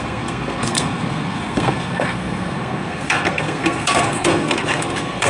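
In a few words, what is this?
footsteps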